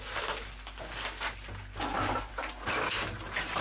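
Irregular knocks, scuffs and rustling of a person moving about out of sight, with a brief squeak near the end.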